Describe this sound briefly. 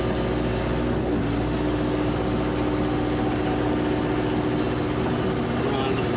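Hitachi excavator's engine running steadily, heard from inside the cab while the arm and bucket dig soil.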